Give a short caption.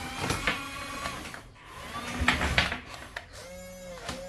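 Radio-controlled toy excavator's small electric motors whining in short runs as the boom and bucket move, the pitch rising and falling with each movement. Plastic clicks and a knock come in between.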